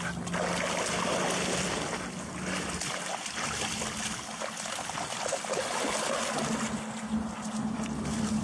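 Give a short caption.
German Shepherd dog splashing through shallow water, in irregular bursts of splashing.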